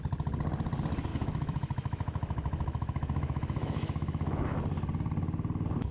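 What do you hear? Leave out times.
Royal Enfield motorcycle engine running steadily under way, with its even low pulsing beat.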